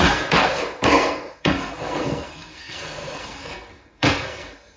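Wallpaper being pressed and smoothed into the baseboard edge with a hand tool: a run of sharp paper rustles and scrapes, four close together in the first two seconds and one more after about four seconds.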